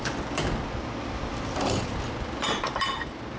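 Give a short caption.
Metal parts of HID-light transformers clinking and knocking as they are taken apart, over a steady low hum.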